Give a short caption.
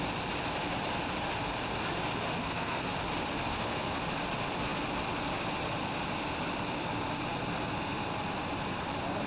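Brush roller washing machine running, its spray nozzles jetting water onto the turning brushes.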